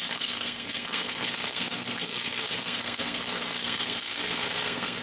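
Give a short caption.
High-voltage arcing from a microwave-oven transformer at about 2000 volts burning through salt-soaked wood, as in Lichtenberg-figure wood burning.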